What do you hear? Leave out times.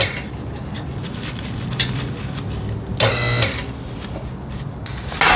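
Short sputtering bursts as air and hydraulic fluid spit from a loosened bleed screw on a QuickJack lift frame while its hydraulic system is bled.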